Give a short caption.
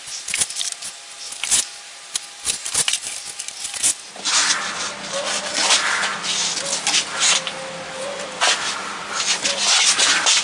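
A drill press running and drilling through a steel knife blade, its motor giving a steady whine.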